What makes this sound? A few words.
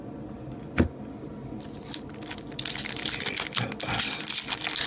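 card pack wrapper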